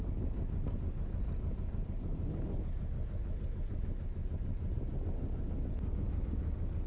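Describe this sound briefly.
Fishing boat's inboard engine running steadily, a low drone.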